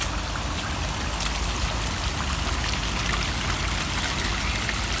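Small stream of rain runoff trickling and running steadily over a little drop, with a few faint light clicks.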